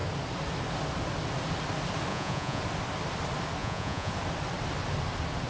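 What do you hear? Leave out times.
Ocean surf washing onto rocks in a cove: a continuous rush of breaking water, with no single wave crash standing out.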